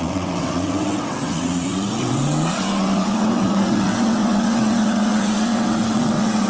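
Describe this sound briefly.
Off-road 4x4 engines revving hard while driving through deep mud.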